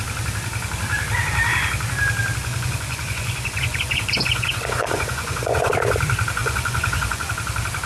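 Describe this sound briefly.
Open-field ambience.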